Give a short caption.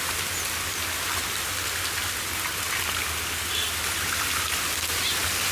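Muddy shallow water sloshing and trickling as hands grope through pond mud, a steady watery hiss over a low steady hum.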